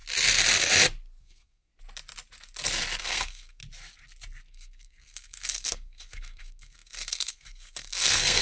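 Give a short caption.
Hook-and-loop (Velcro) strips and round patches being peeled off one after another.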